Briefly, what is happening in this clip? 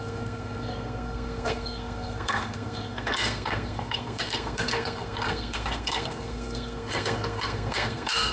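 Metal clicks of lug nuts being threaded onto the wheel studs by hand.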